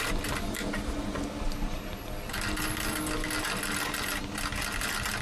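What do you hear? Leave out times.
Sewing machine running faintly, a fast, even patter of stitches as it sews a facing strip onto a neckline.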